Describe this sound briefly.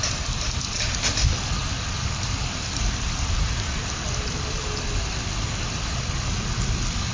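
Pond-side outdoor ambience: a steady low rumble with a faint trickle of water from a small weir.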